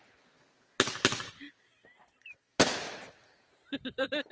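Aerial fireworks bursting overhead: two sharp bangs close together about a second in and a third near three seconds, each trailing off in a short echo. A person's voice breaks in near the end.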